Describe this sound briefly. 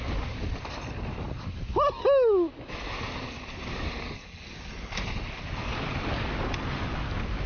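Wind buffeting a helmet-mounted action camera's microphone, over the rumble of mountain bike tyres on a dry dirt trail during a fast descent.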